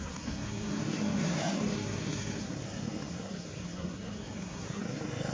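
A motor vehicle engine running steadily, swelling louder about a second in and again near the end.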